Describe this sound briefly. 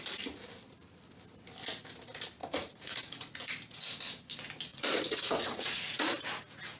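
Plastic sheeting lining an epoxy mould crinkling and crackling in irregular bursts as hands press and pull at it to work a cured epoxy strip loose.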